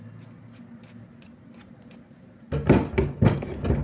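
Hand-held vegetable peeler scraping a potato in short, quick strokes, a faint click each stroke. Near the end, a run of several loud knocks and rustles.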